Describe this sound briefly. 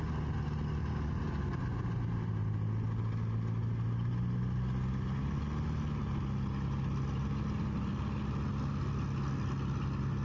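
Yanmar rice combine harvester running while it cuts and threshes rice; its diesel engine drones loudly and steadily.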